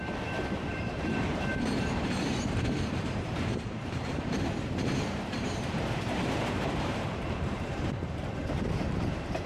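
Freight train of autorack cars rolling past at close range: a steady rumble with wheels clattering on the rails.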